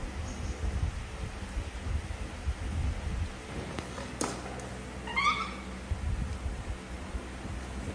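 A young macaque gives one short, squeaky, meow-like call about five and a half seconds in, over low, uneven thumps and rustling from handling and eating.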